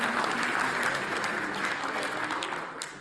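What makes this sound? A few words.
applause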